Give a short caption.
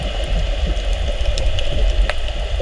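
Underwater ambience heard through a camera underwater: a steady low rumble of water with a hiss above it, dotted with scattered faint clicks and crackles.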